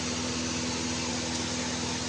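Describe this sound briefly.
Steady electric motor hum with a low drone and a haze of airy noise, unchanging throughout.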